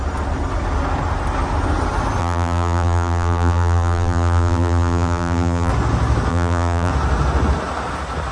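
Semi truck's diesel engine running steadily under load, pulling a loaded trailer along the road. The sound drops off briefly about seven and a half seconds in, then comes back louder.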